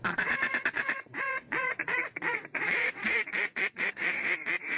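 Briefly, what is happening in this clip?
Mallard duck calls blown close by in fast runs of loud, short quacks with brief pauses, calling to ducks that are circling the blind.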